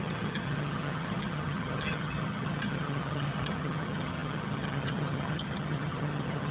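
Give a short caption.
A steady low rumble like a running vehicle engine, with a few light clicks and rustles of wire being twisted and handled.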